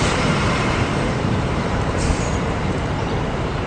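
Steady low rumble and road noise of a car heard from inside its cabin, slowly fading, with a couple of brief hisses.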